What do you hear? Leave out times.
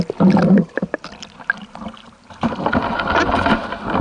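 Water sloshing and splashing right against the microphone of an action camera mounted on a landing net, muffled and gurgling as the net is pushed through and under the lake surface to scoop a carp.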